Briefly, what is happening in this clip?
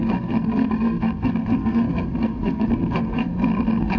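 LMS Black 5 steam locomotive running along the line, heard from its front buffer beam: a steady, loud rumble and rattle of wheels on rail.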